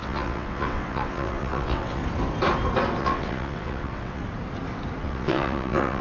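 City street ambience with a steady low traffic rumble. Several sharp, short loud sounds come in the second half.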